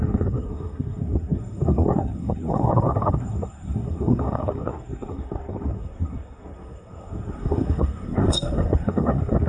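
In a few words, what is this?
golf club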